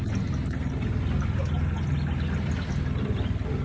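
Small boat's motor running steadily under way, a low rumble with water noise from the hull moving through floodwater.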